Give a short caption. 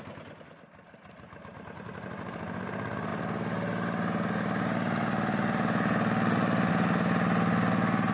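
Small engine of a homemade miniature tractor running, getting louder as the tractor drives past pulling a small slurry tank.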